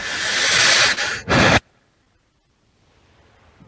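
A person breathing out heavily close to the microphone: a rushing exhale that swells for about a second, then a short sharp puff. The sound then cuts off abruptly to near silence.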